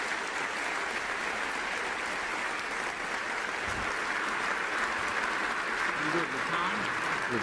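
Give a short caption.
A large audience applauding, a steady unbroken clapping that holds at one level for the whole time.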